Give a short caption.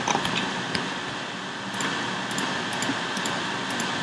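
Steady background hiss.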